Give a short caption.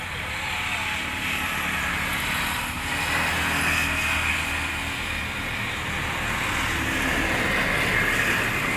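Highway traffic passing.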